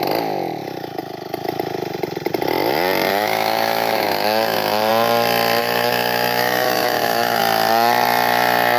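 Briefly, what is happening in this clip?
Two-stroke chainsaw ripping a log lengthwise along the grain.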